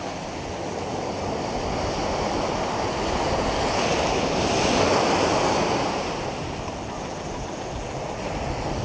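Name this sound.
ocean surf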